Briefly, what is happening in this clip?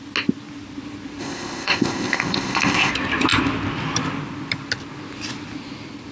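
Computer keyboard keys and mouse buttons clicking.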